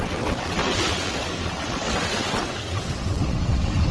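Water rushing and splashing along the hull of a fishing boat under way, with wind buffeting the microphone and a low rumble underneath.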